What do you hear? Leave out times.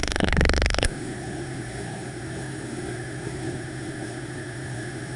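Old 16 mm film optical soundtrack at the head of the reel.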